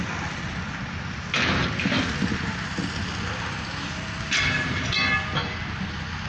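Two loud metal clanks about three seconds apart, each followed by a smaller rattle. The second rattle rings briefly, over a steady background rumble.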